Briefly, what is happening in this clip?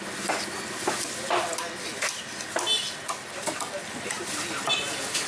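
A large knife filleting a snapper on a wooden chopping block: irregular sharp taps and knocks of the blade against the board.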